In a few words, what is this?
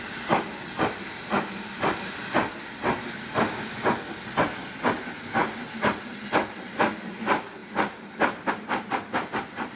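steam locomotive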